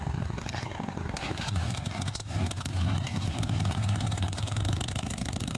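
Motorcycle engine idling close by: a steady, rapid pulsing.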